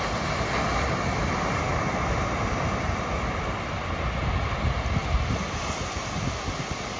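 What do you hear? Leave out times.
Wind buffeting the microphone, with a loud, steady rushing noise underneath.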